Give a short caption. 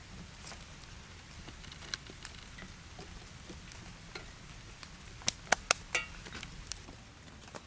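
Scattered knocks and clatter.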